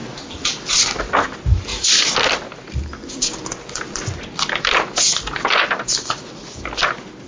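Paper pages of a bound case file rustling and being turned by hand at a desk, a series of irregular swishes and crinkles, loudest in two clusters early and mid-way.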